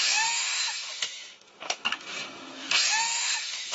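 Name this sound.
miter saw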